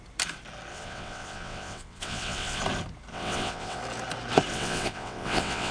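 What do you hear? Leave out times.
Cordless drill-driver driving a screw up through an overhead screen's mount into the headliner.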